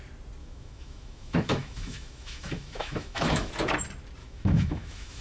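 A door being shut hard, with a sharp thud a little past halfway and another knock near the end, after a few softer knocks and rustles.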